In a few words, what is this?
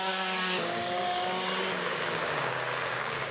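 truck engine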